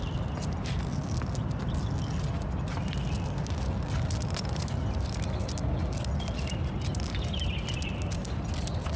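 Irregular light metallic clinks and ticks of a dog's leash clip and collar jingling as the dog sniffs about, over a low steady rumble.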